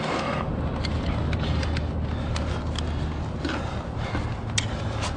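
A steady low rumble, with a few sharp metallic clicks near the end as a climber's carabiner and hook are clipped onto the aerial ladder's rungs to lock in.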